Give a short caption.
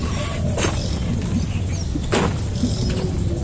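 Water hyacinth being pulled and broken apart by hand: scattered snaps and rustles, with faint bird calls in the background.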